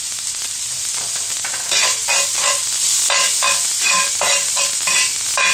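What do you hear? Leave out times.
Chopped green onions sizzling in beef fat and sesame oil in a cast iron skillet, with a steady hiss.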